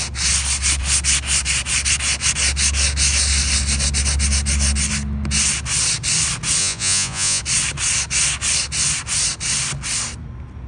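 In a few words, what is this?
sanding sponge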